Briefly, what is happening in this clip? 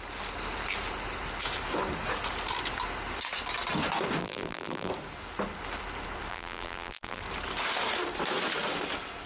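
Light scrap metal being pulled off a pickup and thrown onto a scrap pile: irregular clanks, rattles and crashes of metal frames landing, over a steady low rumble.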